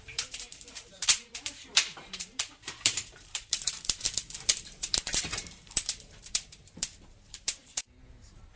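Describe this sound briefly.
Dry branches burning in a sunken clay tanoor bread oven, crackling with many sharp, irregular pops.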